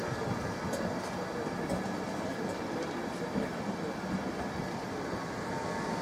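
LNER Mark 4 passenger coaches rolling past, a steady rumble of wheels on rail with a few faint clicks.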